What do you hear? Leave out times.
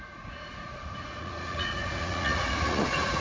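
A BNSF GE ET44C4 freight locomotive sounds its horn as it approaches.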